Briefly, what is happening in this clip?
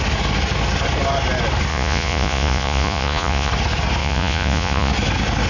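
Corvette C7 Z06's supercharged 6.2-litre V8 idling, a steady low rumble that starts suddenly.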